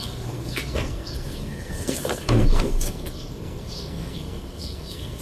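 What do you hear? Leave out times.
Leaves and branches of a potted bilimbi tree rustling as it is gripped and shaken by hand.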